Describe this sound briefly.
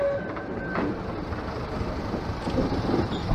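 Small diesel switcher locomotive running slowly along yard track: steady rumble and rattle of wheels on rail.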